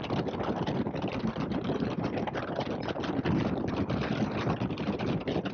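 2021 Indian Scout Bobber's V-twin engine running steadily while the bike cruises down the road.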